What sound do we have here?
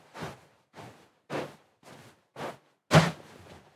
FX Footsteps Sand or Snow 01
foot, footstep, shoe, step, walk